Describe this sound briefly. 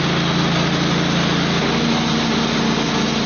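Wood-Mizer LT15 portable bandsaw sawmill running, its engine humming steadily while the band blade saws through a white oak log. The engine note changes abruptly several times.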